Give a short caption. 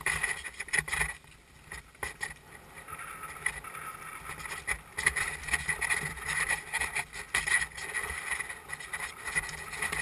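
Mountain bike riding fast down a rough dirt forest trail, heard from a camera on the rider. A continuous jolting rattle of bike and camera over bumps, with tyre noise and a low rumble. It starts abruptly as the ride sets off.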